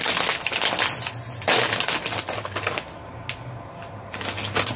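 Plastic snack bag crinkling as it is handled and pulled open, with one sharp crack about one and a half seconds in, then a quieter stretch before more rustling near the end.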